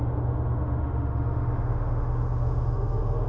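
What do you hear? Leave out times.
Steady deep rumbling drone with faint sustained tones held above it, the low sound-design drone of a horror film score.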